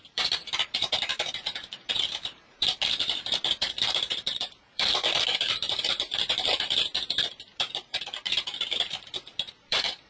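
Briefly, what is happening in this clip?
Typing on a computer keyboard: quick runs of keystrokes broken by several short pauses.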